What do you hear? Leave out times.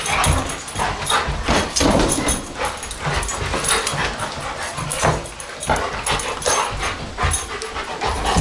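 A Bernese Mountain Dog and a short-coated tan dog play-wrestling, with irregular scuffling, knocks and bumps and dog vocal noises.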